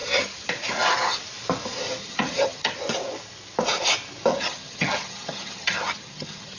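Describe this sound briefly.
Wooden spatula stirring soft scrambled eggs in a nonstick frying pan, with irregular scrapes and taps against the pan over a light sizzle of the eggs cooking in ghee.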